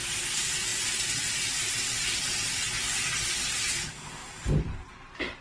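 Steady rushing hiss of water that cuts off suddenly about four seconds in, followed by two dull knocks.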